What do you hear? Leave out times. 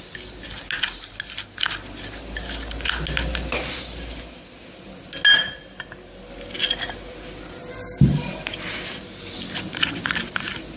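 A spoon stirring a thick paste of rice powder, lemon juice and milk in a ceramic bowl, making quick wet scraping and clicking against the bowl.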